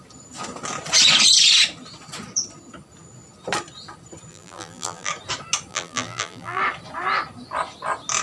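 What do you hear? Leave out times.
Javan mynas calling in fast runs of short, high notes.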